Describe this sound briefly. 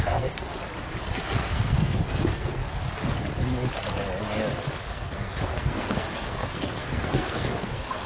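Wind buffeting the microphone over water lapping against a concrete seawall and a foam raft, a steady low rumble that swells and eases in gusts.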